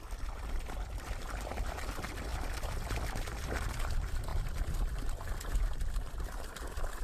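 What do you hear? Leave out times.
Water gushing steadily from the outlet pipe of a water-wheel drum pump and splashing down into a stream.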